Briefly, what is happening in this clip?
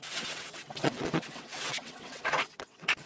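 Metal stove parts clattering and scraping against a stainless steel sink as they are scrubbed.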